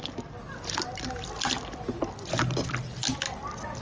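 Hands pressing and kneading clear slime: wet squishes with irregular sharp crackling pops, the loudest about one and a half seconds in and again a little past three seconds.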